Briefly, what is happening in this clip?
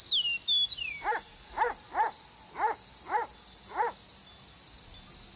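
Grass-meadow insect ambience: a steady high chirring of crickets.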